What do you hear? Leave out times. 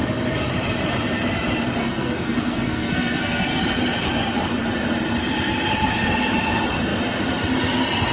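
A DB class 111 electric locomotive hauling n-Wagen coaches rolls past close by, with a steady hum as it approaches.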